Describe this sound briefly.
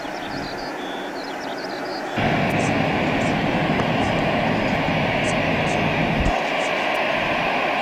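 Jet airliner engines throughout.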